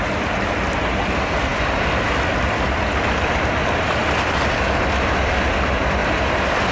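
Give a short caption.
Steady strait-side ambience of water wash and wind.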